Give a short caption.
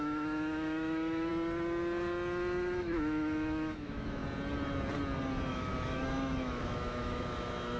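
Kawasaki Ninja motorcycle with an aftermarket Aitech exhaust being ridden hard.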